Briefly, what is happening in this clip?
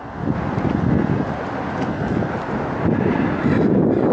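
Wind buffeting the camera microphone.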